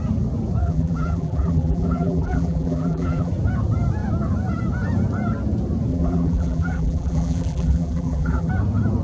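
A flock of birds calling: many short calls, each rising and falling in pitch, come several a second and overlap. Underneath is a low, steady rumble.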